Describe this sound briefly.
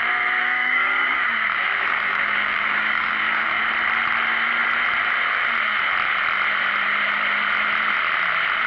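Renault Clio Sport rally car at full speed, heard on board. The engine climbs in pitch and drops back through the gears.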